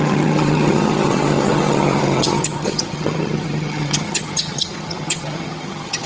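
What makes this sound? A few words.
engine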